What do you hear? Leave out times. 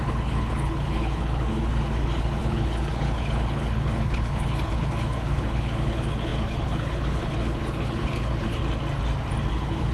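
Belarus MTZ-82 tractor's four-cylinder diesel engine running steadily as the tractor drives through snow, with an even pitch throughout.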